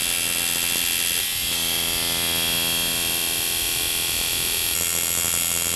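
Electric tattoo machine switched on and buzzing steadily at an even pitch as it works on skin.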